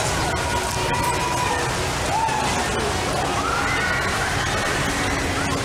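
Outdoor crowd ambience: indistinct distant voices over a steady low background hum, with a short high call about two and a half seconds in.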